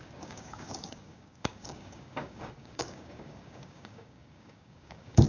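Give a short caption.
Scissors cutting through conifer and evergreen stems: several short, sharp cuts.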